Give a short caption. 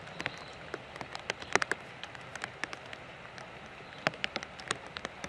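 Rain falling: a steady light hiss with many sharp, irregular taps of drops landing close by.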